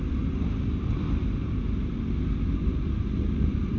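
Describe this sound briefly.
A group of sport motorcycles running at low speed.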